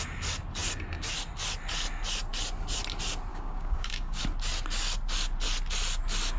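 Aerosol spray-paint can hissing in rapid short pulses, several a second, as safety-red paint goes onto chainsaw parts; it stops just before the end.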